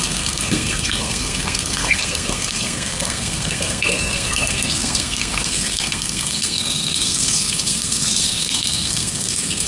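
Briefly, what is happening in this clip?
Thin fountain jets trickling and splashing into a shallow garden pond.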